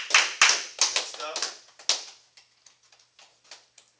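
A small group of people clapping, a short round of applause that thins out to a few scattered claps about two seconds in.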